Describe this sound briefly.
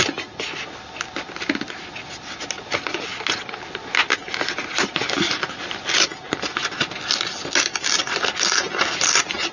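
Cardboard and plastic packaging of a GoPro Hero 9 Black box being handled and opened: rustling, tearing and crinkling, with scattered taps and clicks of the cardboard.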